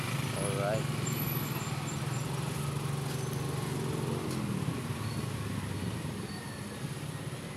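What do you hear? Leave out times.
Motorcycle engine running steadily at low speed in slow, congested street traffic, with the hum of the surrounding vehicles.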